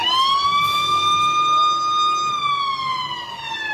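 A siren sounding one loud wail: it starts abruptly, rises quickly in pitch, holds steady for about two seconds, then slides slowly down.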